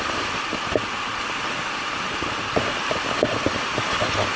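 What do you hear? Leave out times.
Steady rush of flowing river water, with a few short sharp clicks scattered through it.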